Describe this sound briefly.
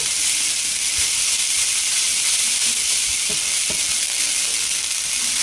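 Java fried rice sizzling steadily in a nonstick frying pan while a silicone spatula stirs and turns it, with soft scraping and scattered light knocks against the pan.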